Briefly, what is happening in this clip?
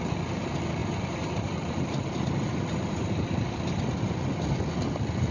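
Motorcycle engine running steadily as the bike rides along at an even pace, heard from the rider's seat.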